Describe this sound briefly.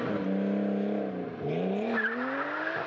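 Nissan Skyline R34's straight-six engine revving hard as the car pulls away, its pitch climbing and dropping several times.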